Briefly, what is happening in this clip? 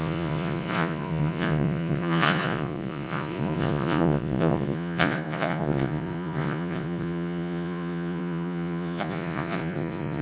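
Komatsu PC210 hydraulic excavator's diesel engine running steadily under load while the bucket digs, swings and dumps sand. Repeated short knocks and scrapes from the bucket and sand are scattered through it.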